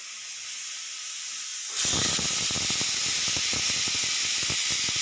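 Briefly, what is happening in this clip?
Pressure cooker whistle valve blowing off steam: a loud, steady hissing whistle as the weight lifts. It happens in three long blasts, each swelling from a rising hiss to full strength.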